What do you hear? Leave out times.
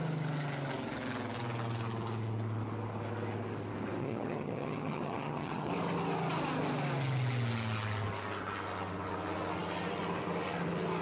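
Supermarine Spitfire's V12 piston engine running at power through low fly-bys, with its pitch dropping each time the aircraft passes.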